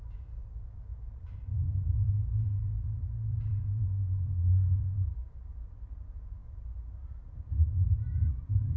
Kaunas, Lithuania, installed sound
sound installation "sleeping beast of Kaunas town". small omni mics in the hole in the wall